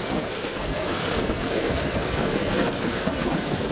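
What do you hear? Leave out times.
Category 4 hurricane eyewall wind blowing through a building corridor with wind-driven rain, buffeting the microphone in loud, steady gusts.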